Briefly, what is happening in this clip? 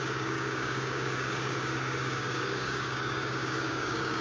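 JCB JS81 crawler excavator's diesel engine running steadily as the machine digs soil, a continuous even drone.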